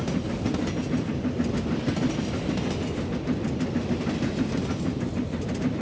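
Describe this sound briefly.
Loud, continuous rumbling and rattling noise, heaviest low down, that starts and stops abruptly.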